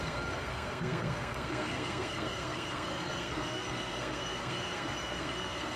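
3D printer running: the steady whir of the print head's blower fan, joined from about two seconds in by the stepper motors' pitched whine, which starts and stops about twice a second as the head moves back and forth laying down lines. There is a brief low sound about a second in.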